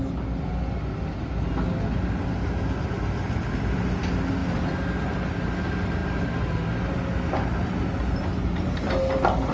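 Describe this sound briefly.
Sumitomo SH250-6 hydraulic excavator's diesel engine running steadily as it digs.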